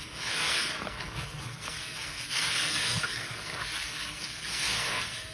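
A foam-laden sponge squeezed over and over in thick suds of pine cleaner: soft squishing and fizzing of lather that swells about every two seconds. Near the end the squishing stops and a faint steady tone begins.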